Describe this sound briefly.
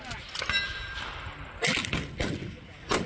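Scoped bolt-action precision rifle fired from a barricade.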